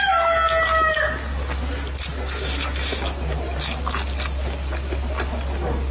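A rooster crowing, the end of its crow falling in pitch and dying away about a second in. Scattered faint clicks follow over a steady low hum.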